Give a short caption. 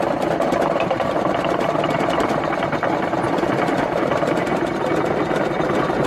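Homemade jaw crusher running under its belt drive, its jaws clattering in a fast, steady rattle as it crushes stone, with a few louder knocks now and then.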